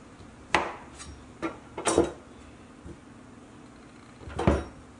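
A blade chopping down through firm, chilled shortbread dough and knocking on the board or counter beneath: a sharp knock about a second in, a couple of lighter taps, a louder double knock around two seconds in, and one more knock near the end.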